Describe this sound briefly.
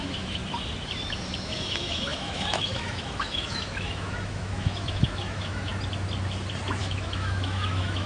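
Birds chirping repeatedly in the background.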